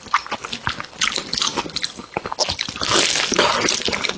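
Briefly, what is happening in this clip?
Close-miked eating sounds: a person biting and chewing long braised strips coated in red sauce, in dense, irregular bursts of crunching and chewing.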